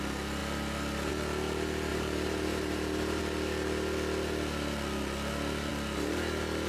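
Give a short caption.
Small Sportsman 1000-watt inverter generator started up.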